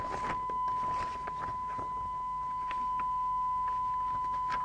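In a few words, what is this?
CB radio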